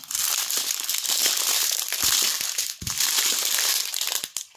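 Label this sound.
plastic bag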